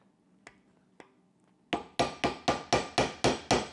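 Hammer striking the steel universal joint of a drive shaft held in a bench vise: two faint taps, then from about two seconds in a rapid run of sharp metallic blows, about four a second. The blows are meant to jar loose a seized, broken circlip in the joint's bearing cup so that it will turn.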